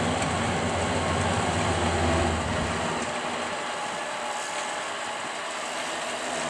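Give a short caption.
John Deere tractor's diesel engine running as it pulls a John Deere 592 round baler through the hay, the engine and baler machinery making a steady loud noise that grows gradually fainter as the rig moves away.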